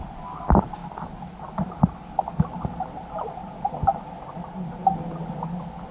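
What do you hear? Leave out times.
Muffled underwater sound picked up by a submerged camera: a low steady hum with scattered knocks and thumps.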